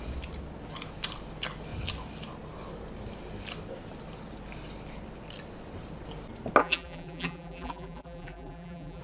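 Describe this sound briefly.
Biting and chewing of a charcoal-grilled pig's trotter: scattered small wet clicks and snaps of eating.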